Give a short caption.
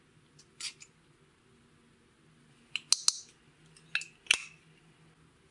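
Scattered small clicks and taps of a plastic makeup compact and a small tool as pressed eyeshadow is crushed in its pan and tipped into a glass dish.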